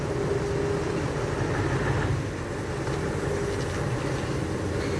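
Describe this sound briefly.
Diesel engine of a cab-over tractor unit running at low speed as it pulls a container trailer slowly through a tight turn, with a steady whine over the engine note.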